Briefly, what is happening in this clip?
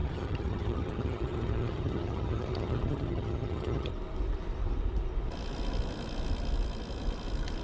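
Wind buffeting the microphone and bicycle tyres rolling on a gravel towpath while riding, a steady low rumble.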